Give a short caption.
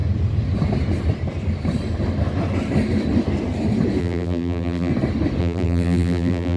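A BNSF loaded coal train, led by a GE ES44AC locomotive, approaches and sounds its horn in three blasts: a long one, a short one and a long one.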